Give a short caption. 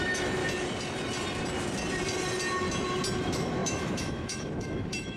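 Intermodal freight train's well cars rolling through a level crossing, wheels clattering over the rail joints with thin drifting wheel tones.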